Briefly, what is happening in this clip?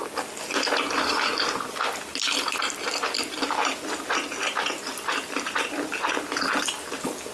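Close-miked chewing and biting of stir-fried kimchi, pork belly and seaweed rice balls: a dense run of small mouth clicks, with a few louder bursts.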